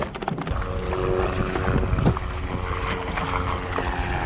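Kayak paddle strokes splashing in choppy sea water, with wind buffeting the microphone as a heavy low rumble.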